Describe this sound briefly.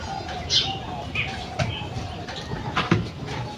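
Soft crackles of a folded paper rupee note being pinched and creased between the fingers, a few crisp rustles over near silence. Faint bird calls sound in the background.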